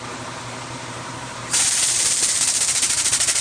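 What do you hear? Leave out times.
Air/hydraulic 20-ton bottle jack's air-driven pump running, a loud, rapid, even chattering with a strong hiss, as it drives the ram of a homemade press brake down to bend 3/8 by 3-inch steel flat bar to 90 degrees.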